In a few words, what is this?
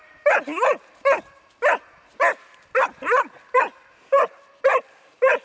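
dog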